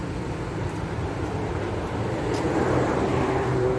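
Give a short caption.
Steady outdoor background rumble, like distant traffic or wind on the microphone.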